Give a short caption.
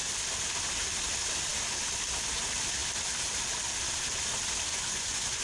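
Garden waterfall pouring steadily over rocks, a continuous rushing hiss of falling water.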